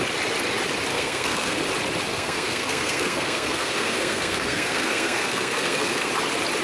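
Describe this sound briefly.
Heavy hail and rain pelting pavement and parked cars in strong wind: a loud, steady rush of noise.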